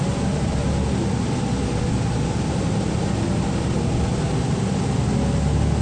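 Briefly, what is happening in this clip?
Interior running noise of a 2012 Gillig Low Floor 40-foot transit bus on the move: a steady drone of engine and road noise.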